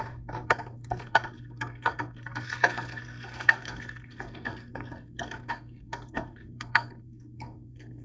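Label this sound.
toast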